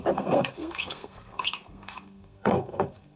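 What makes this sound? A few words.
spoon and bowl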